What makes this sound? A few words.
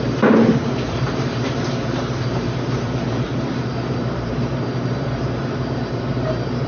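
thumps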